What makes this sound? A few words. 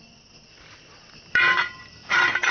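machete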